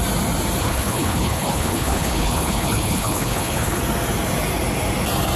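Steady airport apron noise: the drone of jet aircraft and their auxiliary power units, with a low rumble underneath and a hiss that thins a little near the end.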